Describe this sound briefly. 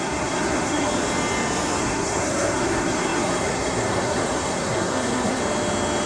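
American W409 two-ram baler running as it compresses old corrugated cardboard into a bale: a loud, steady mechanical drone with several steady tones from its hydraulic power unit.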